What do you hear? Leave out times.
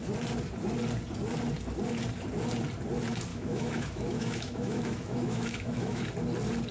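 Brastemp top-load washing machine agitating on its turbo setting at a low water level: a steady motor hum with the agitator churning clothes and water back and forth in an even, repeating sloshing rhythm.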